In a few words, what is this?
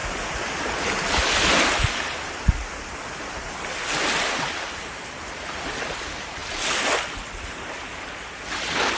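ocean waves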